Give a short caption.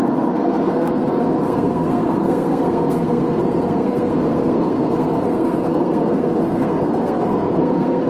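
Steady in-flight cabin noise of an Airbus A320-family jet airliner heard at a window seat: the even rush of engines and airflow, with a constant hum-like tone running through it.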